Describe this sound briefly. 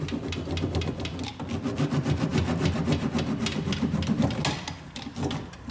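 A plastic pressing tool rubbed and pressed rapidly over a self-adhesive vibration-damping mat on a car door's inner metal skin, bonding the mat to the panel: a fast, scratchy clatter of many short strokes, with a low steady hum underneath.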